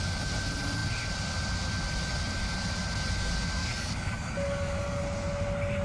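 A high-speed CNC router spindle runs and drills: a steady rushing roar with a thin high whine. About four seconds in, the upper hiss falls away and a lower steady tone carries on.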